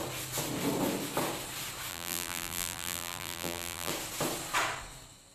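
A chalkboard being wiped clean, with repeated rubbing strokes of an eraser over the board at about two a second, stopping about five seconds in.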